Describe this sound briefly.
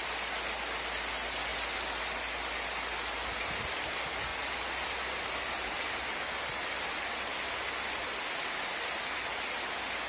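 Steady rain falling on the street and rooftops in a constant, even hiss.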